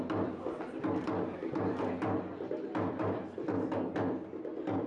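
Dikir barat percussion: Malay frame drums (rebana) beaten in a steady rhythm of about two to three strokes a second, mixing deep thumps and sharper slaps, over a steady ringing hum.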